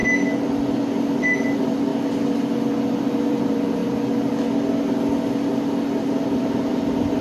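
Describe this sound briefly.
Panasonic split air conditioner indoor unit running with a steady hum, giving short single high beeps as it takes commands from the remote.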